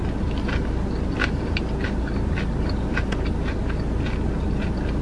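A crisp crunch as a tortilla chip from loaded nachos is bitten just after the start, then chewing with many small crunches, over a low steady hum inside a car cabin.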